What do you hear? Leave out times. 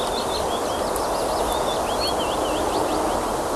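Steady rushing background noise, with small songbirds singing several bursts of high, fast trilling notes.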